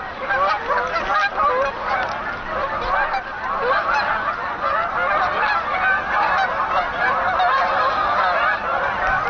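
A large flock of geese flying overhead, many birds honking at once in a dense, continuous chorus.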